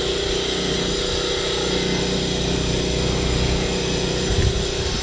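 A small engine running steadily with an even hum, with a few low thumps about four and a half seconds in.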